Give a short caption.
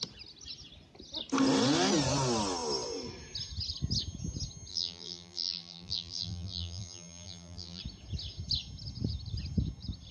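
Birds chirping steadily.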